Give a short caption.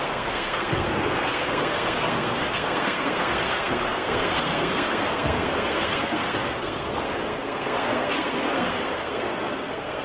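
Swimmers splashing through their strokes in an indoor pool, a steady wash of churning water.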